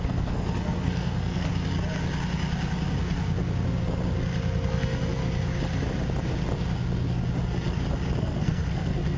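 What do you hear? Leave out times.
Steady low drone of large diesel engines, with wind buffeting the microphone.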